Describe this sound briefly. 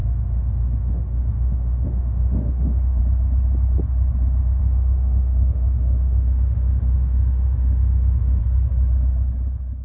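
Engine of a small single-engine high-wing plane running at low taxi power, heard as a steady low drone inside the cabin.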